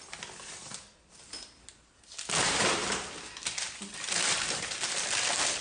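Packing material crinkling and rustling as dishes are unwrapped from a moving box: soft at first, then loud and continuous from about two and a half seconds in.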